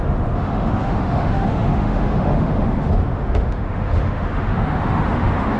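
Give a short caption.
Steady city street traffic: a continuous rush of passing cars and tyres.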